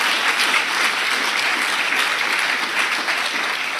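Audience applauding, starting to die away near the end.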